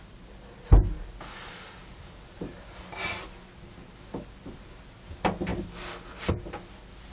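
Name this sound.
knocking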